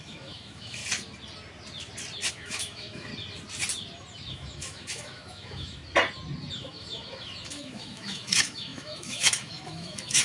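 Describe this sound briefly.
A red onion being sliced on a boti, an upright fixed kitchen blade, giving sharp irregular snapping clicks as it cuts through the onion layers.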